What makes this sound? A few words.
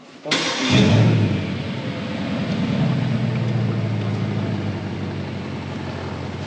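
car engine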